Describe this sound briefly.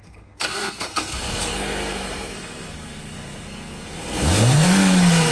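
2005 Mazda MX-5's four-cylinder engine running.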